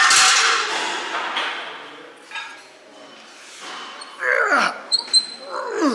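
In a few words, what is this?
grunting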